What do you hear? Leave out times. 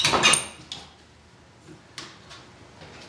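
Wire door of a plastic dog crate being shut and latched, with metallic clinks and rattles, followed after a pause by scattered small knocks and one sharp click.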